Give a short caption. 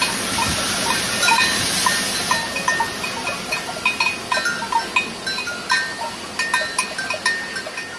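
Many small bells clinking irregularly, as on grazing livestock.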